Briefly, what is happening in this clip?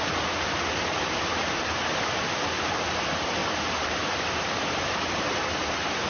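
Small two-tier mountain waterfall pouring over rocks into a stream: a steady, even rush of falling water.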